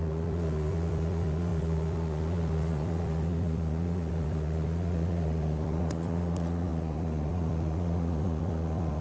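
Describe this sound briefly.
Single-engine light aircraft's piston engine and propeller droning steadily, heard from inside the cabin in flight.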